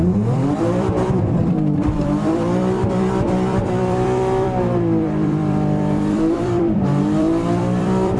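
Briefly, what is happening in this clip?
Nissan 350Z's 3.5-litre V6 heard from inside the cabin as the car accelerates.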